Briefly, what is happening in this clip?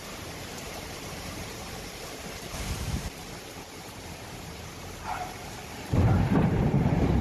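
Torrential thunderstorm rain falling steadily.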